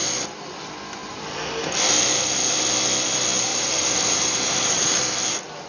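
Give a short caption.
Industrial lockstitch sewing machine stitching an armhole topstitch, running in spurts with a steady high whine.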